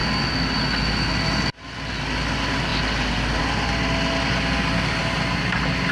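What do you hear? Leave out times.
Heavy diesel construction machinery, an excavator at work, running steadily with an engine hum and a steady high whine.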